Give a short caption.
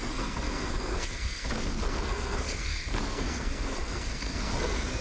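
Mountain bike ridden down a dirt jump trail, heard from a GoPro on the rider: tyres rolling over dirt and wind rumbling on the microphone as a steady rushing noise, with brief dips now and then.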